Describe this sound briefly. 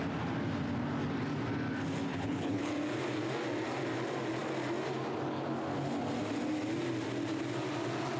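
Dirt late model race cars racing in a pack, their V8 engines loud and continuous, the note rising and falling as the cars pass close by.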